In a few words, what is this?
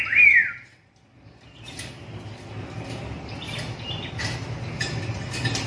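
lory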